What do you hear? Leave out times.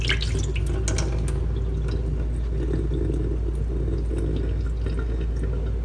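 Water draining off soaked bread from a tilted plastic tub and dripping into a stainless steel sink.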